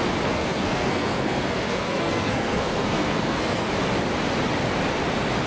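Tsunami water surging into a harbour: a steady, unbroken rush of churning water.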